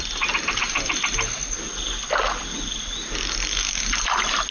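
Steady high-pitched insect drone. About half a second in comes a quick run of about seven sharp clicks, and later two brief louder swishes.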